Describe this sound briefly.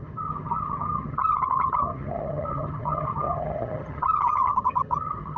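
Zebra dove (perkutut) cooing.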